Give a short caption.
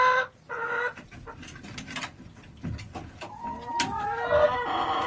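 Domestic hens clucking and calling in two bouts of drawn-out calls.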